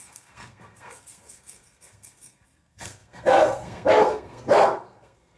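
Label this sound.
dog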